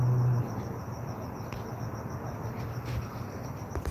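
Crickets chirping steadily in a high, evenly pulsing trill. A low hum cuts off about half a second in, and a couple of sharp clicks come near the end.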